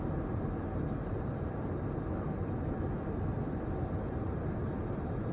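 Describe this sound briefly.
Steady rushing flight noise inside the cockpit of an Embraer E175 airliner on approach, with a few faint steady tones over it and no change.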